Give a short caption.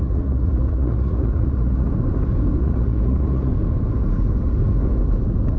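Wind rushing over the microphone of a camera on a road bike riding at race speed, with tyre noise from the road: a steady low rush, with a few faint clicks.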